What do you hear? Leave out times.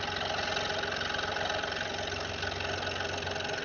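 Scroll saw running steadily, its blade stroking up and down as it cuts a curve in a thin wooden board fed slowly by hand.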